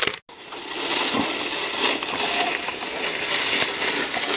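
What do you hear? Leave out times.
Plastic snow shovel pushed through snow along a driveway.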